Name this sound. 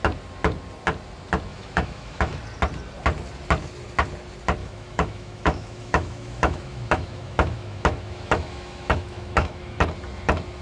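chisel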